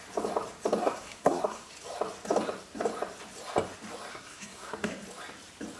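Glass mason jars being handled while thick maple syrup is poured from one into the other, with soft irregular handling sounds and a single sharp glass clink a little under four seconds in.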